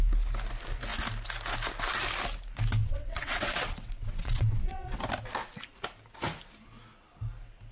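Plastic wrapping and foil hockey card packs crinkling and rustling as an O-Pee-Chee Platinum box is torn open and the packs pulled out, in irregular handling noises that quieten near the end.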